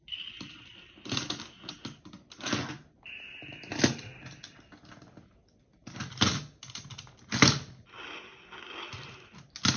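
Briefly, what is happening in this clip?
Plastic toy truck being knocked, pecked and pushed over a hardwood floor by a Moluccan cockatoo's beak: irregular sharp clicks and knocks.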